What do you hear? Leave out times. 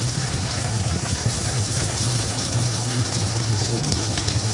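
Pork belly sizzling in hot oil in a wok: a steady frying hiss with small crackles, over a low steady hum.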